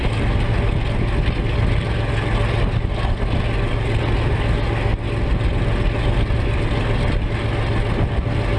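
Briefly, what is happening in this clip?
EMD 567 twelve-cylinder diesel engine of an NZR Da-class locomotive running steadily under power as the locomotive travels, a deep, unbroken engine drone mixed with running noise.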